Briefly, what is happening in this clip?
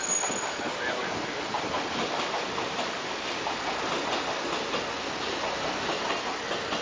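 Electric commuter train passing close by, its wheels running on the rails in a loud, steady rush of noise.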